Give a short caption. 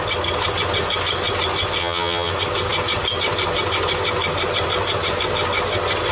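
Belt-driven Gingery milling machine running.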